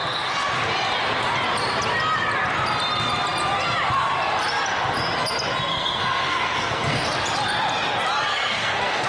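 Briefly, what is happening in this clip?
Many overlapping voices of volleyball players and spectators calling and shouting over each other, with the smack of a volleyball being passed and hit now and then.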